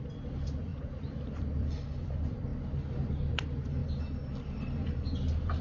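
A steady low mechanical hum, with a few light clicks and clinks scattered through it.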